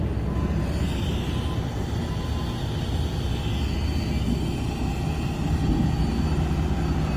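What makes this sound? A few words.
diesel truck engine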